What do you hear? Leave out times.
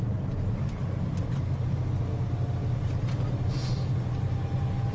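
Steady low engine drone and road noise inside a moving vehicle's cab, with a few brief knocks from the ride.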